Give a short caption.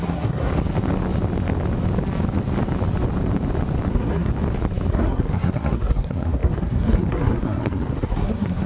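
Multirotor drone's electric motors and propellers buzzing steadily, heard from the drone's own camera.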